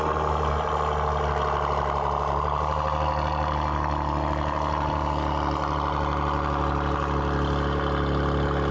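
2020 Kia Stinger GT2's 3.3-litre twin-turbo V6 idling steadily through its quad exhaust, settling just after a remote start.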